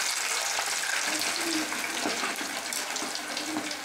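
Aval (poha) and onion pakoda batter deep-frying in hot oil: a steady sizzling hiss sprinkled with many small crackles as the pieces cook.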